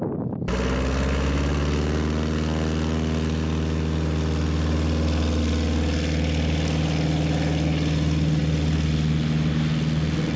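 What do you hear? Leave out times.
Piper Super Cub's propeller engine at takeoff power.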